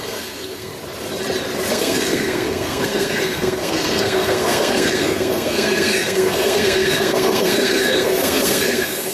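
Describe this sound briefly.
Union Pacific freight train rolling fast past at close range, a long string of covered hopper cars following the locomotives. The wheels click over the rails in quick repeated strokes, over a steady squealing tone.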